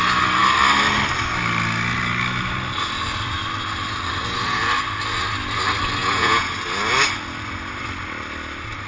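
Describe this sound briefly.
Dirt bike engine running at a low, fairly even speed.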